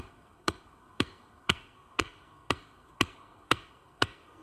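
Hatchet striking the top of an upright wooden stake to drive it into the ground: ten sharp, even knocks, about two a second.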